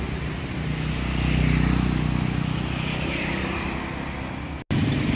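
Motorbike traffic passing on the bridge roadway: a steady engine drone that swells about two seconds in as a bike goes by. The sound cuts out for an instant near the end.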